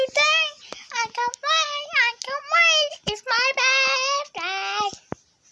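A child singing in a high voice, phrase after phrase, breaking off shortly before the end.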